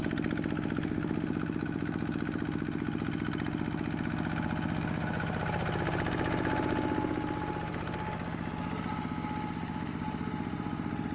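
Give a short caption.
Two-wheel walking tractor's single-cylinder diesel engine running under load as it pulls a loaded trailer through mud.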